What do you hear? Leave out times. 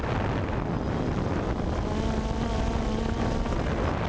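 Multirotor drone's electric motors and propellers running, heard from its onboard camera, the pitch of the hum wavering up and down as it manoeuvres, with wind rushing over the microphone.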